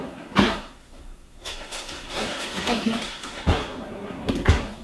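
Rummaging in a kitchen freezer for a bag of frozen chocolate chips: a few sharp knocks and thumps of frozen packages and the freezer compartment, with rustling and shuffling between them.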